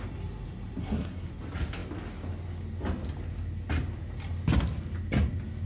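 Scattered knocks and clunks of a door and metal fittings being handled inside an old diesel locomotive cab, about six in all, the loudest a little before four and a half seconds in, over a steady low hum.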